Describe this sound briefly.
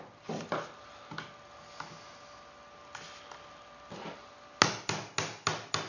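Scattered knocks and taps of a wood-and-fiberglass mold box being handled and worked apart on a workbench.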